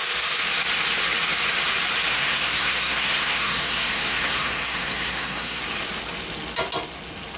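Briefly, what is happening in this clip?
Mirin and sake sizzling as they hit a hot frying pan of sliced lotus root and carrot.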